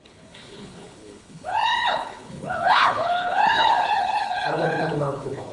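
A person's high-pitched voice making drawn-out rising-and-falling sounds without clear words, starting about one and a half seconds in after faint hiss and dying away near the end.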